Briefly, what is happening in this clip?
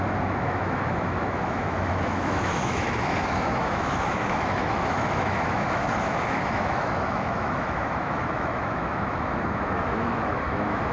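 BART rapid-transit train moving through a station.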